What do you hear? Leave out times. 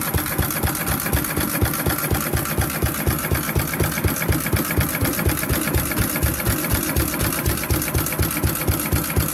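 International Harvester Model M 3 hp single-cylinder hit-and-miss stationary engine running steadily.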